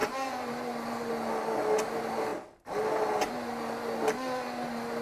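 Handheld immersion blender motor running in a steel pot, puréeing boiled chicken, broth and egg, its pitch shifting a little as the load changes. It cuts out briefly a little under three seconds in, then starts again.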